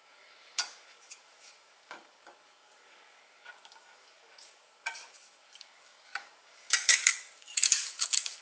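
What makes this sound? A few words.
frying pan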